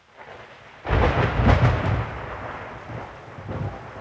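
A deep rumble like thunder that starts suddenly about a second in and dies away over a couple of seconds, with a smaller swell near the end.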